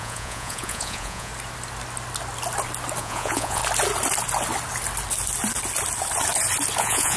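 Small splashes and trickling of river water around a plastic kayak as a person wading beside it moves it, with scattered light knocks; it gets busier about two seconds in.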